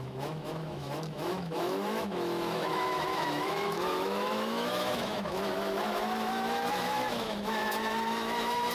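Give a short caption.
Citroën Saxo VTS rally car's four-cylinder engine, heard from inside the cabin, pulling away from the stage start and accelerating hard through the gears. Its pitch climbs with each gear and falls back at every change.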